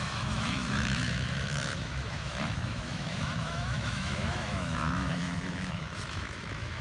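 Motocross bike engine running hard under racing load, its pitch rising and dropping several times as the throttle opens and closes, heard from the rider's onboard GoPro.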